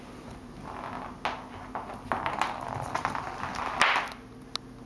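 Scuffling and light knocks on a hard floor as a cat chases a small ball, with the loudest knock about four seconds in.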